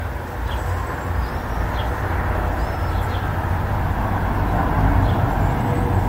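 Outdoor garden ambience: a steady low rumble and hiss, with a few faint, short bird chirps scattered through it.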